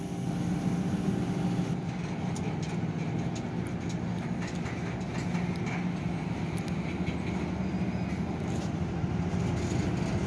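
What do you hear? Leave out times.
Covered hopper cars rolling slowly past during a switching move, their steel wheels rumbling and clacking over the rail.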